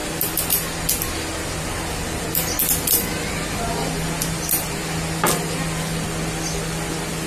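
Light clicks and taps of small metal drill parts knocking against each other and a plastic tub as they are handled, about a dozen in irregular clusters, over a steady low hum.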